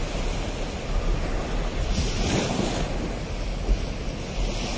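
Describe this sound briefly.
Sea surf washing ashore in slow surges, with wind rumbling on the microphone.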